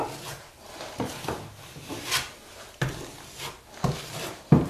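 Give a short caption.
Drywall knife scraping setting-type joint compound over FibaFuse tape on a wall: a run of short, irregular swipes.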